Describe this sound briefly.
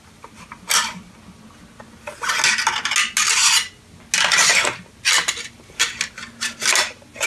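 Benelli Nova pump shotgun being reassembled, its parts clicking and scraping against the receiver.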